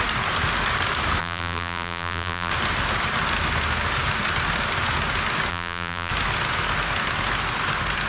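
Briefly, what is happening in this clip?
HO-scale model trains rolling along sectional track: a KiHa 40-series railcar set and a freight of tank cars. Their small wheels and motors make a steady, fine rushing clatter over a low rumble.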